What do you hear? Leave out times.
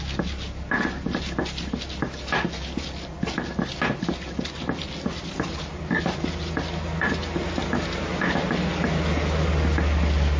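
Stone pestle striking and grinding on a stone mortar (cobek), crushing shallots and chilies into a spice paste. Irregular sharp clacks, a few with a short ring.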